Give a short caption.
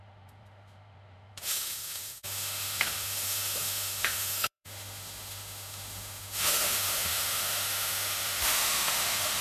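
Food sizzling as it fries in hot oil in a pan.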